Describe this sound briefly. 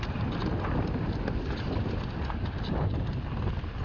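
Wind buffeting the microphone of a camera on a moving bike, a steady heavy rush, with frequent short rattles and knocks from the bike over rough ground.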